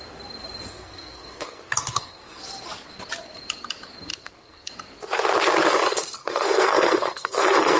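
Small plastic clicks and rattles of a camping lantern being handled and hung up, then three longer rustling noises of about a second each, the loudest part.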